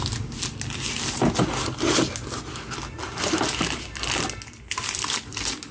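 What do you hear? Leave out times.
Plastic wrapping bag crinkling and rustling as hands handle the wrapped access point and lift it from its packaging tray. A few sharper crackles stand out.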